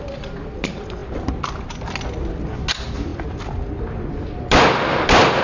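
Two gunshots about half a second apart near the end, each ringing out and fading, after a few fainter sharp knocks.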